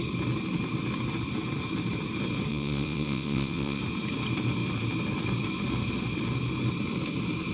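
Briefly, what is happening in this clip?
Handheld MAP gas blowtorch burning with a steady hiss, its flame heating a copper tee to solder the joint.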